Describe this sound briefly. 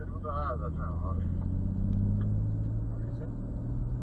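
Engine and road noise inside the cabin of a BMW M240i as it drives, from its turbocharged inline-six.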